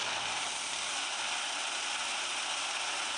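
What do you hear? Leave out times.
Heavy diesel road equipment running.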